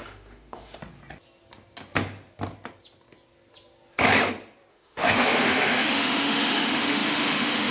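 A few light knocks, then an electric mini food chopper gives one short burst and runs steadily for about four seconds, grinding shallots, garlic and green chilies into a paste. The motor winds down near the end.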